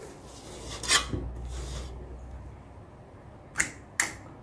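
Metal cookie scoop scraping through dough in a stainless steel bowl, then two sharp clicks near the end as the scoop's squeeze handle is worked to release a ball of dough onto the baking mat.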